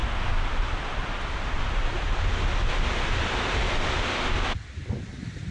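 Strong storm wind rushing and buffeting the microphone with a deep rumble. It cuts off abruptly near the end, leaving quieter, gusty wind.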